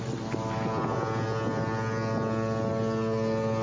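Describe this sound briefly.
Ship's horn sounding one long, steady blast of several tones at once.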